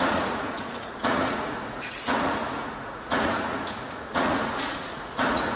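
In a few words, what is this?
hydraulic press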